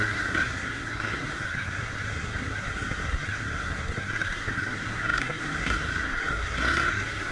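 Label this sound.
ATV engine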